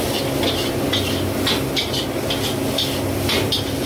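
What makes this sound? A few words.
spatula on wok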